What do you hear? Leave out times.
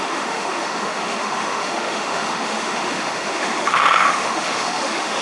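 A woodpecker drumming on a branch.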